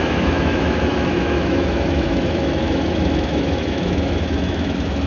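Steady low machine hum with an even fan-like hiss from the powered-up Bridgeport Torq-Cut CNC milling machine standing still.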